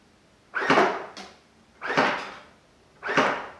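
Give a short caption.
Electric airsoft rifle (AGF FR 5.56 AEG) firing single shots on semi-automatic.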